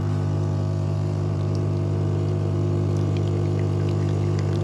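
Automatic coffee machine's pump humming steadily while it dispenses coffee into a cup, with faint small ticks above the hum; the hum stops abruptly at the end.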